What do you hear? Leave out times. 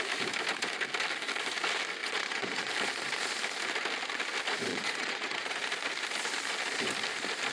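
Rain hitting the roof and windshield of a car, heard from inside.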